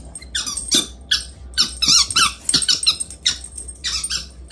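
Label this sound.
squeaky toy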